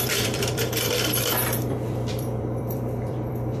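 Small metal drawer pulls and screws clinking and rattling together as they are handled, over the first two seconds, then only a steady low hum.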